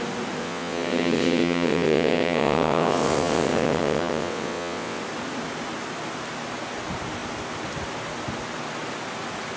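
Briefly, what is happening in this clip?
Steady hiss of room noise in a large church.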